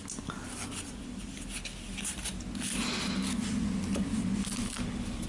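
Soft rustling and a scatter of sharp clicks and crinkles as Yu-Gi-Oh trading cards and a foil booster-pack wrapper are handled, with a denser stretch of rustling in the second half.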